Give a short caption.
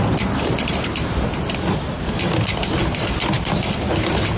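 Sewer inspection camera and its push cable being pulled back through a PVC sewer line, with irregular clicking and rattling over a low rumble.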